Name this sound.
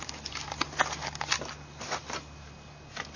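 handling noise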